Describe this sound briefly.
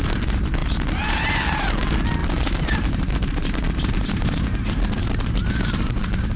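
Space Shuttle Endeavour's rocket exhaust during ascent: a heavy, steady low rumble laced with continuous rapid crackling.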